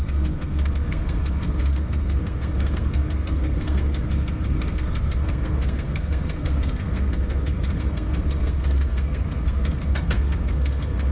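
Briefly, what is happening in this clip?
Steady low rumble and hum inside a freight locomotive's driving cab, even throughout with no sudden sounds.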